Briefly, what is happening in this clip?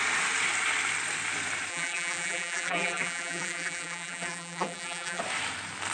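Boiled ash gourd pieces tipped into hot mustard-oil tempering in a kadai.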